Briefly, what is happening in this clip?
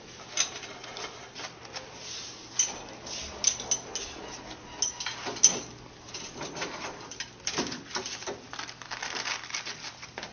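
Irregular clicks, clinks and knocks of metal film-light stands and gear being handled and adjusted.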